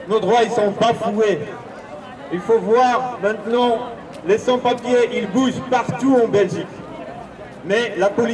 Boulevard du Midi, Bruxelles, Belgique - Sans Papiers 1er Mai 2021
A lot of collectives for rights for sans papiers protest against the violence of Belgian migration policies, joining the Transnational Migrants’ Struggle "to make this May 1st a day for the freedom, the power and dignity of migrants. A day of strike against the institutional racism that supports exploitation and reproduces patriarchal violence."